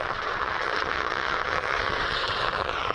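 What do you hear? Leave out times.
Wind rushing over the microphone and tyre rumble while a Onewheel Pint electric board rides a dirt trail.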